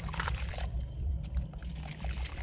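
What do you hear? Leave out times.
Soft grey sand block crumbling in the hands, with gritty crackles as it breaks and crumbs and lumps sloshing and splashing into a basin of water. A steady low rumble runs underneath.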